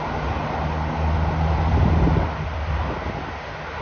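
Steady road-traffic noise from a busy dual carriageway, with wind on the microphone. A low engine drone swells to its loudest about two seconds in, then fades.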